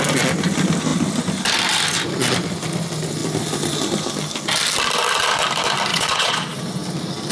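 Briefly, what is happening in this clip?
LEGO Great Ball Contraption train module running: small plastic LEGO balls clatter and rattle over plastic LEGO parts in repeated bursts, over the steady whir of a LEGO electric motor.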